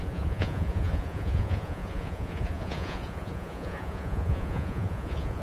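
Hushed outdoor ambience while a golfer addresses a bunker shot, over the steady low hum and hiss of old broadcast audio. There is a single small click about three-quarters of half a second in and a faint brief sound about two and a half seconds in.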